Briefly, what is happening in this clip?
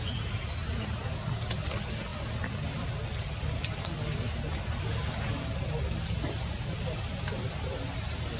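Outdoor background: a steady low rumble with faint, indistinct human voices.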